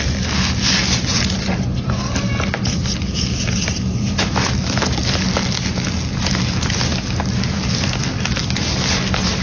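Hands squeezing and crumbling packed, green-dyed gym chalk: a continuous soft crunching with many small crackles as the lumps break apart into powder. A steady low hum runs underneath.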